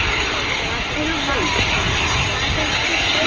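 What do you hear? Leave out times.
Embraer Legacy 500 business jet taxiing on its twin Honeywell HTF7500E turbofans at idle power: a steady jet whine over a broad rumble.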